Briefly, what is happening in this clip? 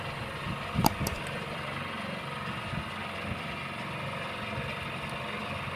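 Steady hum of an engine running on a fishing boat at night.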